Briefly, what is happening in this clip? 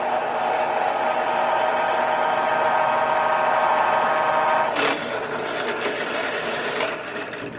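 Drill press with a small twist bit cutting into copper.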